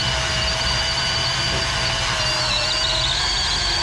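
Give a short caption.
Power drill boring a 3/4-inch twist bit through a thick steel I-beam flange, running steadily with a whine.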